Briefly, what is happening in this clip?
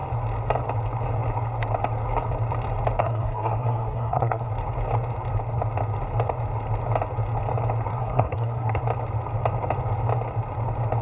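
Bicycle riding along a concrete sidewalk, picked up by a handlebar-mounted GoPro Hero 4: a loud, steady rumble of tyre and handlebar vibration, with a few light knocks.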